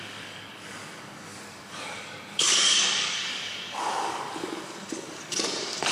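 A sharp metallic barbell clang about two seconds in, ringing away over a second or so. Near the end comes a short grunt of effort as the lifter jumps the bar up.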